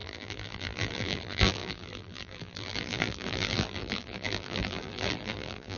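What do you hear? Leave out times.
A mailed package of merchandise being opened and handled: irregular crinkling and rustling of packaging, with many small clicks and knocks.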